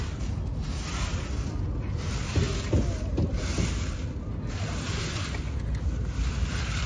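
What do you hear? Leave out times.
Long-handled bristle broom sweeping a bare dirt yard.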